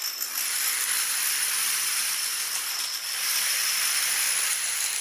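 Many small plastic dominoes toppling in a long, dense, steady clatter.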